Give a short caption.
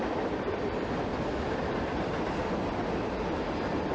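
Norfolk Southern mixed freight train rolling past close by.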